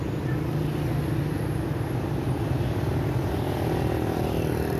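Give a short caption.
City road traffic heard from a moving car.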